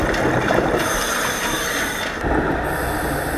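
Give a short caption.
A diver breathing underwater through a regulator: a hiss on each inhale.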